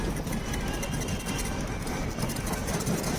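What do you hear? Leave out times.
Wind and road noise from riding in an open battery e-rickshaw through city traffic: a steady low rumble.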